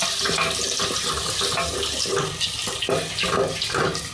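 Sliced onions sizzling in hot oil in a metal pot, stirred with a wooden spatula that scrapes and knocks against the pot several times, the sharpest knocks about three seconds in and near the end.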